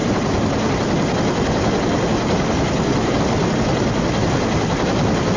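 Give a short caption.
Military helicopter flying and hovering close by: the rotor and engine make a loud, steady, even noise with no breaks.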